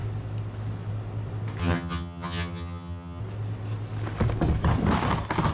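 Hand tools being handled and put into bags: a few sharp clicks and knocks, then a burst of clattering about four seconds in, over a steady low hum.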